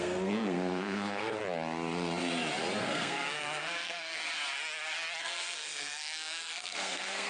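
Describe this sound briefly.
Racing motorcycle engines on a dirt grasstrack, several running together and rising and falling in pitch as they accelerate, shift and back off.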